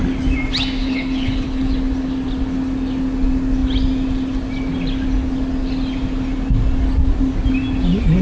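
Forest ambience: scattered short, high bird chirps over a steady low hum, with one soft thump about six and a half seconds in.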